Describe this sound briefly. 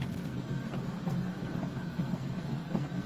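A steady low mechanical rumble.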